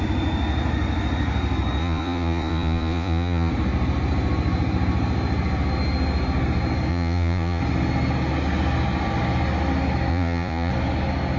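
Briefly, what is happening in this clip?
Two Maine Central diesel-electric locomotives running under power as they pull a freight train, a heavy low engine rumble with a high turbocharger whine.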